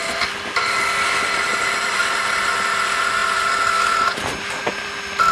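Stepper motors of a 6012 CNC router whining as the gantry is jogged from a handheld wireless pendant to set the X-Y zero: a couple of short moves, then one long steady move of about three and a half seconds, then two brief moves near the end.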